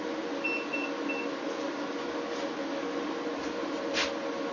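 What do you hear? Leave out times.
Growatt 5000ES solar inverters running under load, a steady electrical hum with cooling-fan noise.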